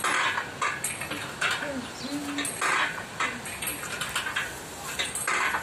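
Small plastic ball clicking and clattering on concrete paving stones as a kitten bats it about: about five sharp knocks, unevenly spaced.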